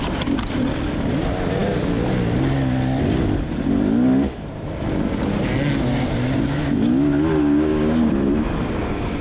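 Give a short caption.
Beta 300RR two-stroke dirt bike engine, ridden along singletrack, its pitch rising and falling with the throttle.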